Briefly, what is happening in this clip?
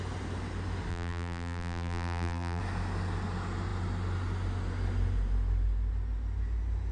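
NJ Transit Comet coaches rolling past.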